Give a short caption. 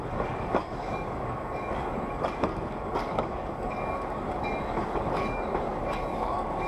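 Caboose rolling slowly along yard track, its wheels clicking and knocking over the rail joints and its body rattling, over a steady low rumble.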